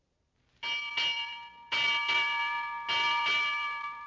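A ship's bell struck in pairs, each strike ringing on so that the tones overlap and hang after the last stroke.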